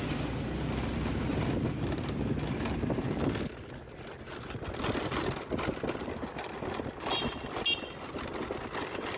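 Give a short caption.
Street traffic.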